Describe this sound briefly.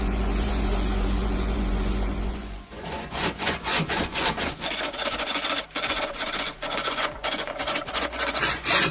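Bench buffing-wheel motor running with a steady hum as a wooden handle is held to the wheel.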